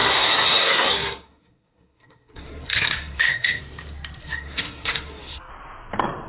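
Cordless drill running a hole saw through a wooden door at steady speed, stopping about a second in. After a short gap come irregular clicks and knocks as the wooden core is levered out of the hole saw.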